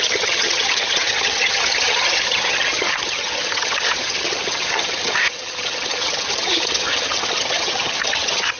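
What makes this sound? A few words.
running water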